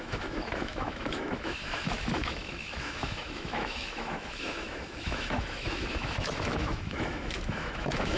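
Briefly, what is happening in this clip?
Mountain bike ridden along a dirt and gravel trail: a steady rush of tyre noise with frequent knocks and rattles from the bike over bumps.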